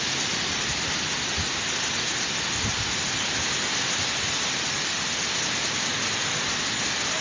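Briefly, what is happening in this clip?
Strong typhoon wind blowing steadily through coconut palms and other trees, with rain, as an even unbroken hiss. A few low buffets of wind hit the microphone.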